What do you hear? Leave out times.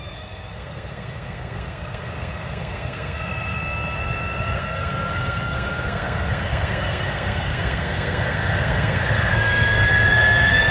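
Jet engine spooling up.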